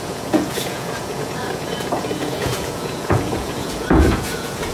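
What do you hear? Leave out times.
Scattered knocks and clatter of someone working in a kitchen, like cupboards and drawers being shut.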